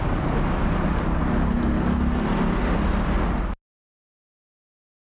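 Street traffic noise: a steady low rumble with a passing vehicle's engine hum, cutting off suddenly about three and a half seconds in.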